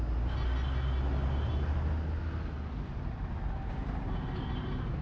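Highway traffic going past, an auto-rickshaw and a truck among it, with a steady low rumble.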